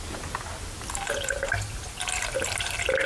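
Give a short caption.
Seafoam engine cleaner poured from a measuring jar through a hose into an engine's spark-plug holes, trickling and gurgling faintly in three separate pours with short pauses between.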